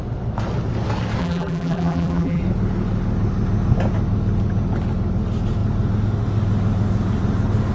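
A boat engine idling, a steady low hum that does not rise or fall.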